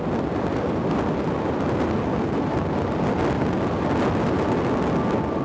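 Steady rush of airflow over a camera riding on a Parrot Disco fixed-wing drone in flight, mixed with the drone's electric pusher motor and propeller running under power. A faint steady whine comes in about halfway through.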